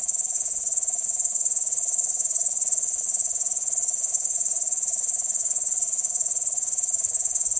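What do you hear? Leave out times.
Continuous high-pitched insect chirring, like a chorus of crickets, steady throughout.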